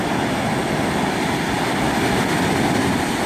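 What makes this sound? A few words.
ocean waves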